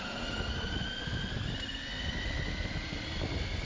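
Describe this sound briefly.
CYC X1 Pro mid-drive motor on an electric bike whining under throttle.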